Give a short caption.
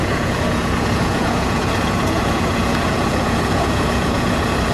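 Steady hum of vehicle engines running.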